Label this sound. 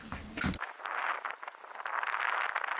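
dry foliage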